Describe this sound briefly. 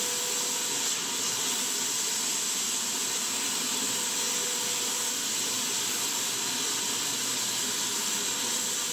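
Electric HVLP paint sprayer running: its floor turbine unit blows air through the hose and spray gun with a steady hiss and a faint even whine.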